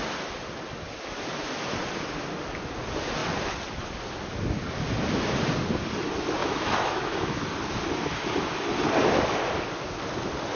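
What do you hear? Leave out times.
Sea surf washing on a sandy beach, with wind buffeting the microphone.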